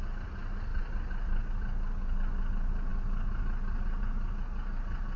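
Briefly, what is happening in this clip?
Car engine and road noise heard from inside the car, a steady low rumble.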